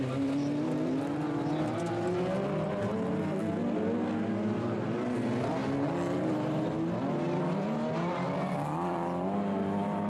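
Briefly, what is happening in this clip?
Several autocross race car engines revving hard together, their pitch rising and falling over and over as the drivers shift and slide the cars on the dirt.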